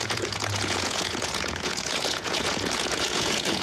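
A clear plastic bag of crackers crinkling continuously as a hand rummages inside it.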